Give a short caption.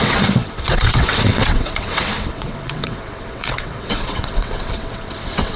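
Handling noise from a webcam being moved.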